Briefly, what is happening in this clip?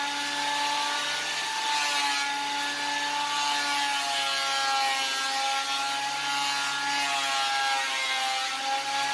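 WEN benchtop thickness planer's motor and cutterhead running as a board passes through.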